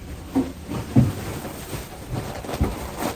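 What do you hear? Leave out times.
Thin plastic bag rustling as items are handled, with a few soft knocks.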